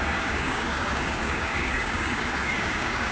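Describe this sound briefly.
Water spilling over a low weir in a shallow stream, a steady rushing noise, with wind buffeting the microphone in low rumbles.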